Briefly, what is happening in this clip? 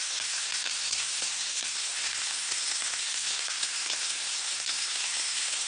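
Egg frying in a pan: a steady high sizzle with frequent small crackles and pops throughout.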